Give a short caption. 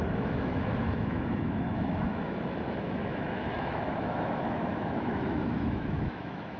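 Jet airliner engines running at high power during a takeoff roll and climb-out.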